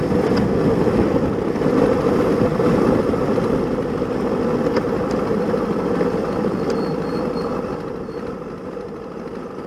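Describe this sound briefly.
A motorcycle cruising, recorded from on board.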